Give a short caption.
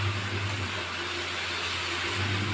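Okra frying in a wok on a gas stove: a steady sizzle and hiss.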